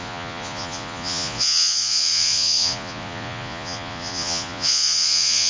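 A baby's plush toy lion rattle shaken in two bursts of about a second each, a bright, hissy rattling, the first about two seconds in and the second near the end.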